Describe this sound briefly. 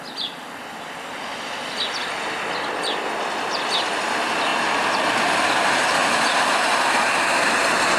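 Road traffic.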